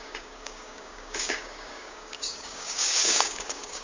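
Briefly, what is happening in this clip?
A cat clawing and batting a paper-wrapped cardboard tube on a tile floor: irregular scratching, rustling and knocks of the tube.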